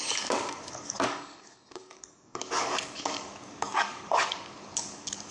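Irregular sharp taps and knocks close to the microphone, about half a dozen in all, the loudest about a second in, with a short quiet gap about one and a half seconds in.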